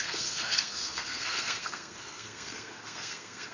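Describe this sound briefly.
Compressed-air blow gun hissing in long bursts with short breaks, blowing dust out of a hybrid battery pack.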